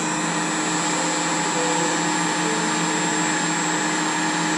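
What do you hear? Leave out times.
Hot-air rework gun's blower running steadily with an even hiss while it reflows solder to seat a replacement SMD LED pixel on an LED display module.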